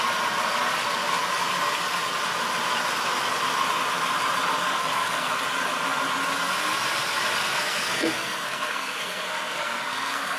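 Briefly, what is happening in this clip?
Tri-ang or Lima OO gauge model freight train running past on sectional track.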